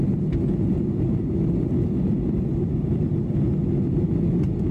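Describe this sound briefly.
Steady cabin noise of a jet airliner in flight, heard from a window seat over the wing: an even, loud, low rumble of engines and airflow with no change.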